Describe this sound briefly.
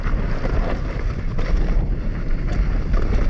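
Wind buffeting the microphone over the rattle of a hardtail mountain bike riding down a rocky trail, a steady loud rumble with many small knocks and clatters as the wheels hit rocks.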